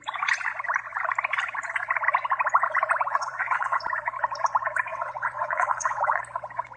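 Gas escaping from a vintage Ronson lighter's fuel valve under water, pressed open with a screwdriver to vent the tank, making a dense, rapid bubbling. The bubbling stops abruptly near the end.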